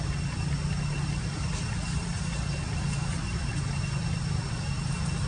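Steady low engine-like hum with a thin, steady high whine over it, and a few faint ticks.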